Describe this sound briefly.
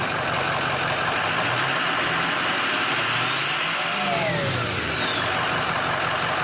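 Ford 6.0L Power Stroke V8 turbo diesel running on a newly fitted KC Stage 2 upgraded turbo.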